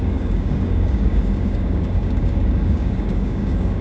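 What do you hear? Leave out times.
Vehicle driving on a dirt road, heard from inside the cabin: a steady low rumble of engine and tyres, with scattered light clicks and rattles.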